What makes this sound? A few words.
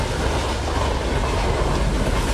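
diesel locomotive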